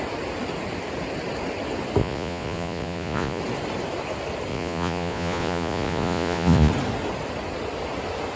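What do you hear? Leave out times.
Steady rushing of a shallow river running over rocks.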